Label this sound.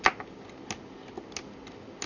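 toggle switch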